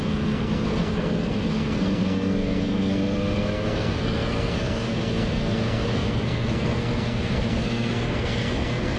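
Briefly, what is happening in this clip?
Superbike engine running at steady cruising speed under heavy wind rush.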